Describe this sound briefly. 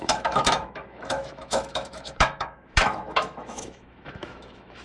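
AC stick welder (buzz box) arc crackling and sizzling with a steady electrical hum through two long welds.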